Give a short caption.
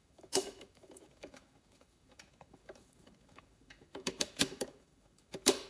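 Scattered sharp metallic clicks and clinks of steel automatic-transmission clutch parts being worked by hand into a 4L60E forward input drum.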